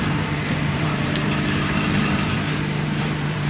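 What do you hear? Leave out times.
Plastic packing-net extrusion and winding machine running with a steady low hum.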